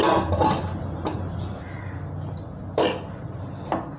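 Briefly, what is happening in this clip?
Metal pressure cooker lid clanking against the pot as it is fitted and closed.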